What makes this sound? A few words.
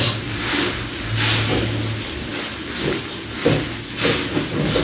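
wok stirring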